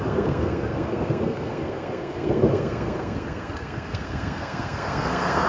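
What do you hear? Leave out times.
Thunder rumbling from a supercell.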